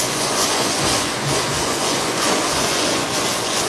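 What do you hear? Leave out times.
Rows of wooden matchsticks catching fire one after another and burning: a continuous hiss with small, irregular crackles as the match heads flare.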